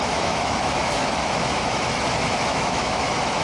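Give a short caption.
Cabin running noise of a Singapore MRT CT251 train (Kawasaki Heavy Industries & CRRC Qingdao Sifang) travelling between stations: a steady rumble and rush of wheels on rail.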